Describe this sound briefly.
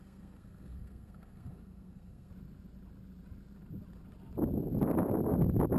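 Steady low hum of an idling open safari vehicle's engine.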